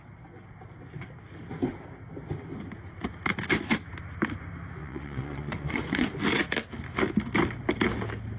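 A husky tearing and chewing apart a cardboard box, with sharp cardboard rips and crunches in a burst about three seconds in and again from about six to eight seconds.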